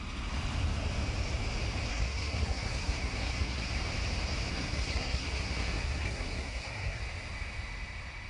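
N700-series Tokaido Shinkansen train passing at high speed: a loud, steady rushing noise that sets in suddenly at the start and slowly tails off near the end.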